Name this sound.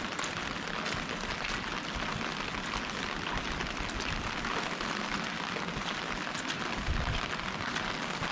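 rain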